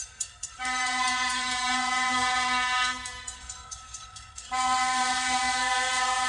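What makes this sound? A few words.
train horn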